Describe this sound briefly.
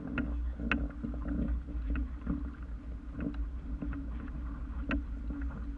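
Water slapping and splashing against the wooden hull of a small sailing dinghy under way.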